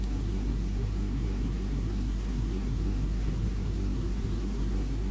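Steady low electrical hum with a faint hiss underneath, mains hum picked up by the recording.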